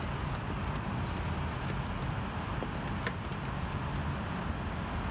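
Rain falling steadily as an even hiss, with scattered drops tapping sharply and irregularly close to the microphone, over a low rumble.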